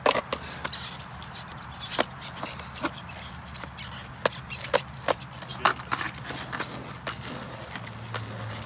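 Skateboard with a bicycle inner tube strapped around the deck being handled and stood on, giving scattered sharp clicks and knocks on asphalt over a steady low rumble.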